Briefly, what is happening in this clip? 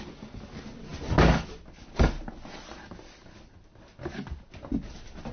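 Cardboard shipping box being unpacked by hand: flaps and packing pieces rubbing, sliding and scraping against each other in irregular stretches, with scattered knocks as the cardboard is set down.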